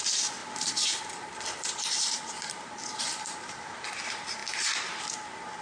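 Painted paper circles being picked up, slid and shuffled against one another on a wooden tabletop: a few short, faint, dry rustles and scrapes, the crispest about four and a half seconds in, over a faint steady hum.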